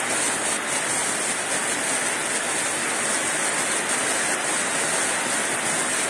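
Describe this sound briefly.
Heavy rain pouring steadily onto trees and leaves, an even, unbroken hiss.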